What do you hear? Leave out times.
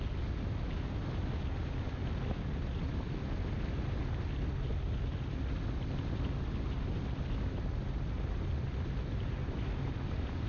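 Bass boat running at speed: a steady, loud rush of wind buffeting the microphone over the boat's outboard motor and water noise.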